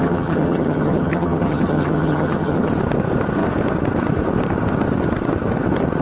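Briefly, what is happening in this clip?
Steady rushing wind noise on the microphone, with a faint high whine running through it.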